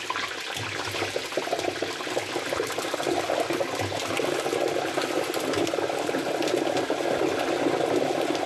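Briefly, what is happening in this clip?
Pork rinds (chicharon) deep-frying in a large aluminium pot of hot oil.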